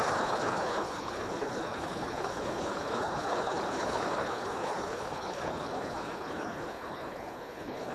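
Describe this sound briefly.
Electric ducted-fan flying wing in flight, heard from an onboard camera: loud rushing airflow over the microphone.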